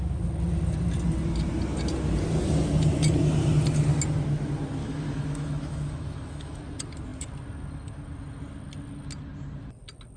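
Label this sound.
hand tools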